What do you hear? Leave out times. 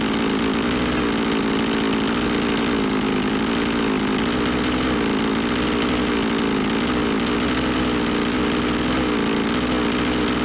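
Holzfforma G660 chainsaw's two-stroke engine, fitted with a modified Bulletproof Performance muffler, running steadily at idle with a slightly wavering pitch and no revving.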